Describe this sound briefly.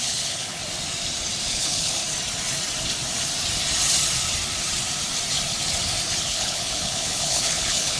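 Steam locomotive backing slowly tender-first.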